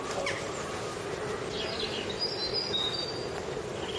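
Small birds chirping faintly over a steady outdoor background hiss, with a few short high chirps about two to three seconds in and a rapid high trill starting near the end.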